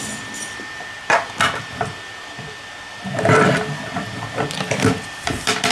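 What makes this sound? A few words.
toy construction pieces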